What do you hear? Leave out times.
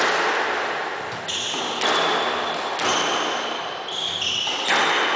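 Squash rally.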